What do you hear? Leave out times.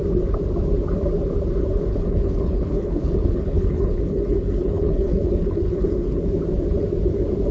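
Steady, muffled rumble of flowing stream water heard underwater through the camera's housing, with a few faint ticks.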